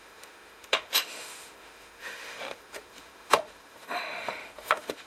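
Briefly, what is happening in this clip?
Hand tools and small metal parts clinking, clicking and knocking at irregular intervals, with short scrapes, while the coolant water neck and its hose are unbolted and worked off the engine.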